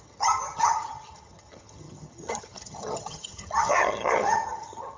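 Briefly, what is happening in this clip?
Dog barking in short groups of two to four barks while playing with another dog, with quieter gaps between the groups.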